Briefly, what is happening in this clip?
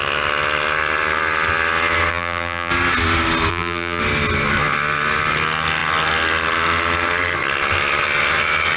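Onboard sound of a pit bike's engine racing.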